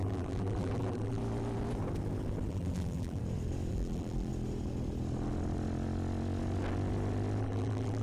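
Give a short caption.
Bashan 250 quad's engine running at steady riding speed.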